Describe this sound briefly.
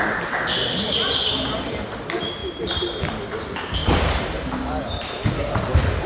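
Table tennis balls clicking off bats and tables during rallies at several tables, echoing in a large hall, over a murmur of voices.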